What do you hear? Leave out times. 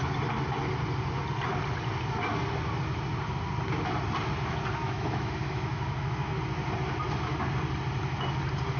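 Water splashing and sloshing in scattered bursts as a person wades chest-deep through a muddy ditch and gropes under the surface, over a steady low rumble.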